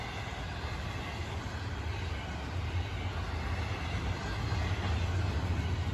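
Double-stack intermodal freight cars of a Florida East Coast Railway train rolling past: a steady rumble of steel wheels on rail, growing a little louder about four and a half seconds in.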